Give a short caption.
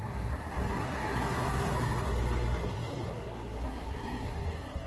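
KiYa 141 diesel inspection train running past on the rails.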